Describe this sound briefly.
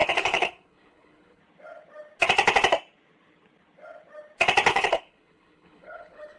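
A gecko calling.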